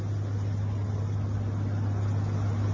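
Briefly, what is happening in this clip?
Motorboat running at speed: a steady engine hum under the rush of water along the hull.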